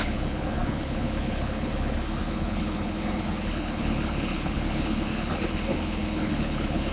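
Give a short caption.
Heavy diesel engine idling steadily, from the machinery unloading precast concrete slabs.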